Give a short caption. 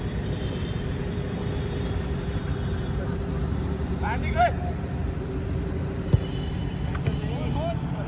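Football players shouting and calling to each other during play, over a steady low rumble.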